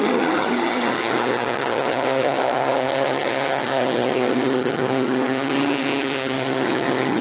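Pivotal electric VTOL aircraft's eight propellers humming overhead: a steady multi-tone drone whose pitches waver slightly as the aircraft tilts from forward flight toward a hover for landing.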